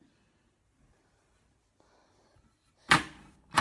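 Two loud, sudden knocks about 0.7 s apart near the end, after a mostly quiet stretch.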